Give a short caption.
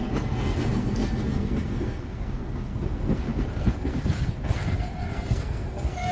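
Steady, loud cabin noise of a DHC-8 Q400 turboprop airliner taxiing after landing: its engines and propellers hum low under rattles and clicks.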